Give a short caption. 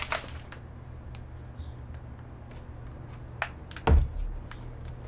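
A plastic shaker bottle being handled and shaken.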